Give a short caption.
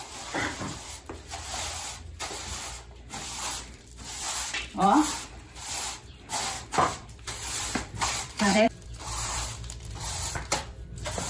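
Plastic-bristle broom sweeping a painted cement floor: a long run of short, scratchy brushing strokes.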